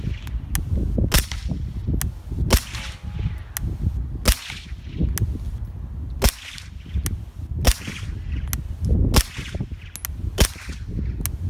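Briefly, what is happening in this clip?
Suppressed 9mm shots from a CZ P07 pistol with a SilencerCo Hybrid suppressor, firing 147-grain FMJ ammunition.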